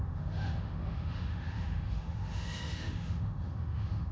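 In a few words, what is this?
bird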